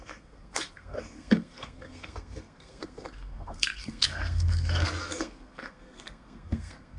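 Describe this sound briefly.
A person chewing food close to the microphone.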